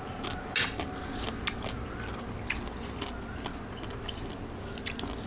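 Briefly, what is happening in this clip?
Close-up chewing of a mouthful of papaya salad with pickled crab and shrimp: soft wet crunches and mouth clicks.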